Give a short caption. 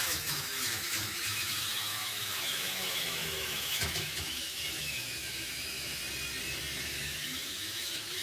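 Corded angle grinder with a cut-off wheel cutting through the steel safe door of an ATM beside the lock, running continuously with a harsh hiss of metal being cut. The motor's pitch sags and recovers as the wheel bites into the steel.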